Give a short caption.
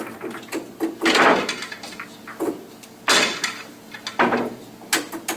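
Pool balls being gathered on the table and packed into a rack: a series of irregular hard clacks and rattles as the balls knock together.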